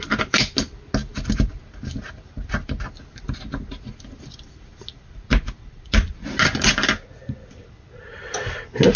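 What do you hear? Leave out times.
Blue painter's tape being torn and pressed down by hand onto a holster mold.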